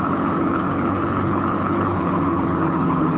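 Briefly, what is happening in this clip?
Small motorcycle's engine running steadily while riding on a rain-soaked road, under a constant rushing hiss.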